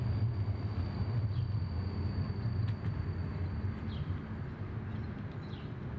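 Articulated tram running slowly toward the listener: a steady low rumble with a thin high whine that cuts off about four seconds in.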